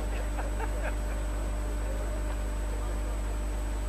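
Steady low hum and hiss of an old home-video recording, with faint distant voices in about the first second and a half.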